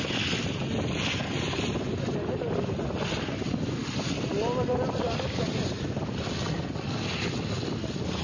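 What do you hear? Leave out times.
Small motorboat under way on open sea, its engine giving a steady hum, with wind buffeting the microphone and water rushing past.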